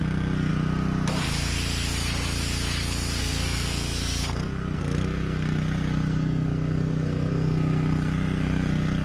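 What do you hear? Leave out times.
Gas pressure washer with a Subaru engine running steadily while its 40-degree tip sprays water onto a shad on a wooden board, blasting off the scales. The hiss of the jet comes and goes in about four long spells as the trigger is squeezed and released, and the engine note shifts between them.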